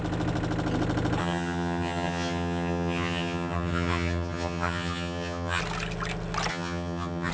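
Bathwater splashing and trickling in a washbasin as a kitten is washed by hand, with water scooped and dribbled over it, starting about halfway through. A steady low hum runs underneath throughout.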